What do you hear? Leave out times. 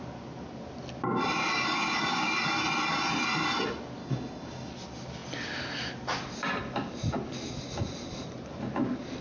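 Steel muzzle brake rubbed against abrasive paper on a flat plate to lap its face.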